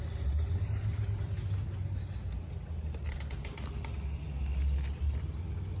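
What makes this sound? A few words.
outdoor rumble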